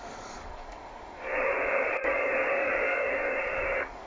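Amateur radio receiver's band noise, a hiss like white noise limited to the voice band, with a steady heterodyne tone in it, passed straight through an ADAU1701 DSP board. It comes on about one and a half seconds in and cuts off abruptly near the end.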